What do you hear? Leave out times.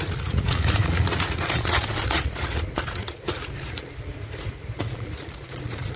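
Thin clear plastic bags crinkling and rustling as they are handled and pulled open.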